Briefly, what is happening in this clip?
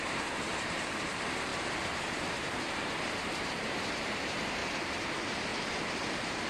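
Crushed concrete and brick rubble streaming over a steel feeder pan and onto a conveyor belt: a steady, dense rattle of stones.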